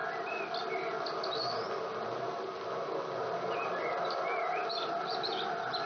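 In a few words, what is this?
bird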